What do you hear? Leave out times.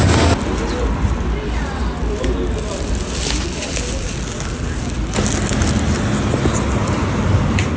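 Street noise with a steady low traffic hum. After a sudden cut comes the softer rustle and crinkle of a foil-lined insulated bag being handled.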